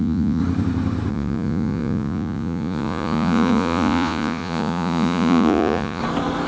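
Motorcycle engine accelerating, its pitch climbing about three and a half seconds in, dipping at a gear change about a second later and climbing again, over steady wind noise.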